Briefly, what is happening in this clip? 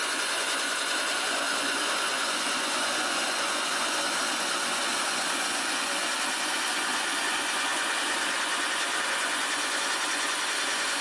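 Converted McLane reel mower's twin CIM electric motors and AndyMark gearbox spinning the reel cylinder as it cuts grass: a steady whirring whine.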